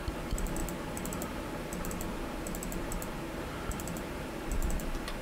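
A few faint computer mouse clicks and key presses, spaced irregularly over low room hum.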